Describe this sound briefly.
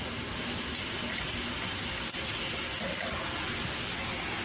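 Steady hiss of running water.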